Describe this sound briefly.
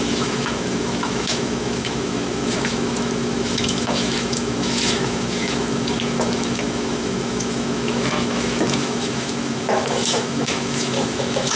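Silicone spatula stirring and scraping a thick melted chocolate mixture around a large nonstick pot.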